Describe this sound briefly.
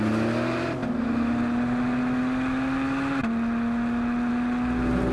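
Porsche 718 Cayman GT4 RS's naturally aspirated flat-six engine running hard on track.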